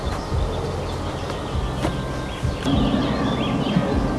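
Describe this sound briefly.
Outdoor ambience on a camcorder track: steady background noise with a few faint bird chirps.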